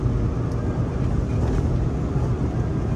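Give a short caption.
Tata Altroz hatchback driving fast, heard from inside the cabin.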